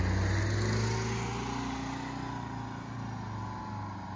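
Tour bus engine running as the bus pulls away, its sound fading gradually as it drives off.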